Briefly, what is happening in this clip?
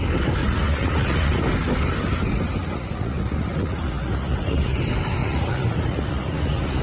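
Steady low rumble of wind buffeting the microphone, mixed with engine and road noise, from a vehicle travelling along a road at speed.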